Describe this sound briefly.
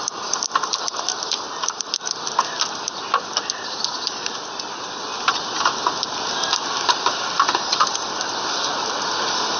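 European greenfinch cracking and husking sunflower seeds in its bill: a steady, irregular run of sharp clicks and crackles.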